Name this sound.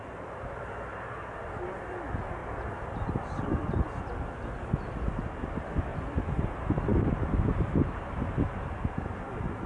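jet airliner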